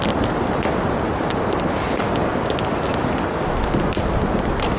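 A utensil clicking against a small frying pan a few times while eating, over a steady faint outdoor hiss.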